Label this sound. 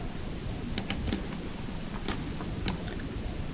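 keyboard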